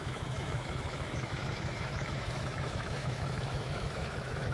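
Engine running steadily with a constant low drone while water is pumped through a hose to flood an armadillo burrow.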